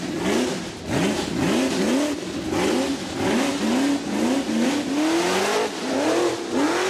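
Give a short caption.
Rock bouncer's engine revved hard again and again as the buggy claws up a rocky hill.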